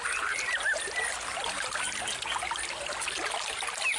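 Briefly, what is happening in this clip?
Female white-rumped shama (murai batu) calling.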